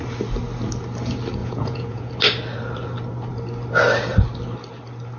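Close-up chewing and small mouth and eating noises over a steady low hum. A sharp click comes about two and a half seconds in, and a soft low thump just after four seconds.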